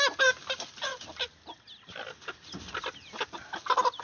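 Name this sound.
chicken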